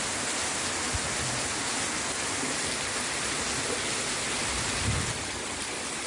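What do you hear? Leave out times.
Heavy rain pouring down onto wet paving and puddles.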